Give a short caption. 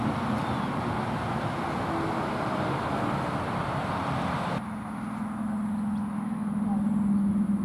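Road traffic: pickup trucks driving past, a steady wash of tyre and engine noise that swells and fades slowly.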